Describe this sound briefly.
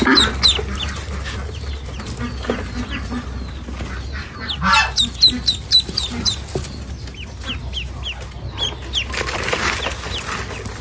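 Newly hatched Pekin ducklings peeping in bouts of rapid, high chirps.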